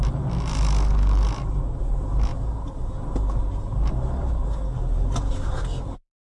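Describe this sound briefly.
Loud, steady low rumble of a car heard from inside the cabin through a dashcam microphone.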